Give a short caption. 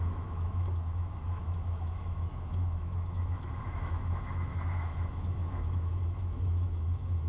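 Steady low rumble of a vehicle driving slowly through city traffic.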